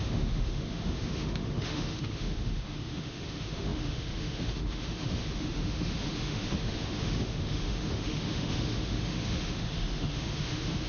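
Heavy rain beating on a moving car's windshield and roof, heard inside the cabin over a steady low rumble of tyres on the wet road, with a few sharp ticks.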